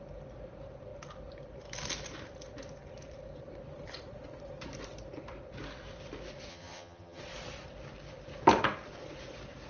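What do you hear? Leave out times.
Metal spoon clinking against ceramic bowls and plates while eating, with scattered small clicks and quiet chewing of a fried spring roll.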